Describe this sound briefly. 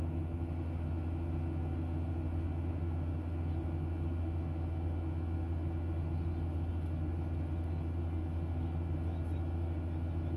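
Boeing 737-700's CFM56-7B turbofan engines and airflow heard inside the cabin in flight: a steady, unchanging low drone with steady tones above it.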